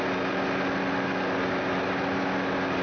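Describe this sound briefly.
Heavy farm machinery running steadily: first a tractor hauling a silage trailer through deep mud with a low engine drone.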